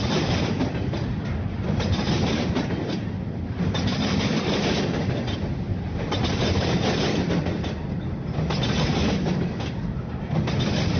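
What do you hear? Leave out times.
Double-stack container freight train passing close by.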